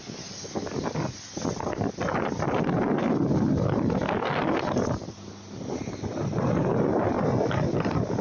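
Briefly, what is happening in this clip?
Speedboat running fast over open sea.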